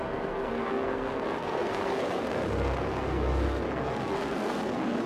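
Eurofighter Typhoon's twin Eurojet EJ200 turbofans roaring during a display flight, a steady rushing jet roar with a deep rumble that swells about two and a half seconds in.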